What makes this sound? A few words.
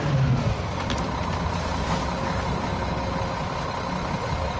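garbage truck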